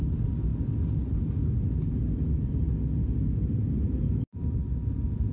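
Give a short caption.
Loud, steady low rumble of a vehicle in motion, heard from inside.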